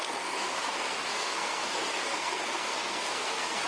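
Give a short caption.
Shallow rocky stream running over stones and small cascades.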